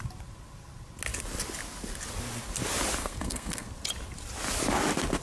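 Snow crunching and a padded winter suit rustling as someone shifts while kneeling on the ice, with a sharp click about half a second in and two louder bursts of crunching later on. Low wind rumble on the microphone lies underneath.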